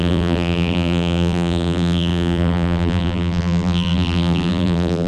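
Biz rental go-kart's petrol engine running steadily under throttle, heard from the driver's seat, with the tyres squealing briefly now and then as the kart slides through the corners on the smooth indoor track.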